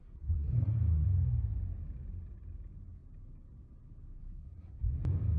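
Toyota minivan's engine idling, heard from inside the cabin as a low rumble that swells, sags away through the middle and surges back near the end, with a single click just after it returns. The van is nearly stalling, which the owner puts down to a failing alternator.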